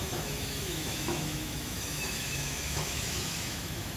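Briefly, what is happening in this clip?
Steady low mechanical rumble with a hiss over it.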